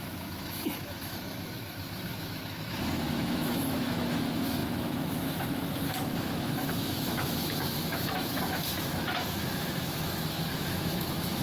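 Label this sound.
backhoe loader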